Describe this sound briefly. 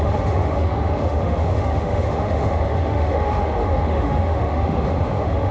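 Steady running noise of a passenger train heard from on board: a loud, even low rumble with wheel-on-rail noise over it, without clear rail-joint clicks.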